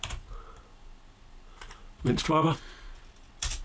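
Computer keyboard typing: a few scattered keystrokes, then a louder key press near the end as a search is entered.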